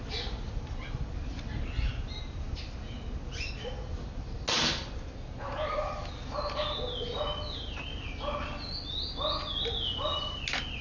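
A single sharp crack of a spring-piston air rifle shot in 5.5 mm, about four and a half seconds in, with a short ringing tail. Birds sing in warbling, stepped phrases through the second half.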